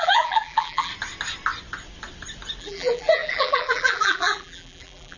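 People laughing: quick breathy bursts over the first couple of seconds, then a laughing voice about three seconds in.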